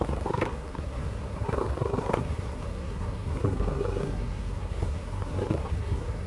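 A faint, low, continuous rumble with a fine fast pulse, swelling softly every second or two.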